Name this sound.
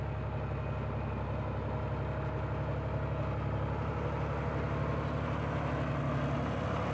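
tractor engine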